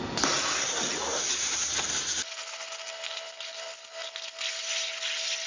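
OMAX waterjet cutting into a hard disk drive: a loud, steady high hiss of the jet and spray that starts about half a second in. About halfway through, a faint steady whine joins it and the low rumble drops away.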